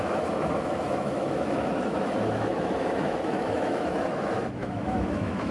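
Handheld butane blowtorch flame burning with a steady hiss over the cheese on a crepe. The hiss dips briefly about three-quarters of the way through.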